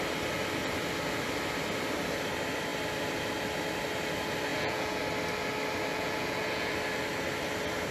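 Steady mechanical whir with a constant hum.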